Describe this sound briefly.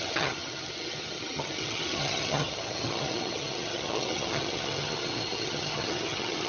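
Henry vacuum cleaner running steadily while its floor head is pushed over the carpet.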